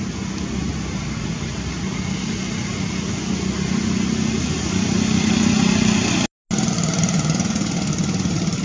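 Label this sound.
ambient noise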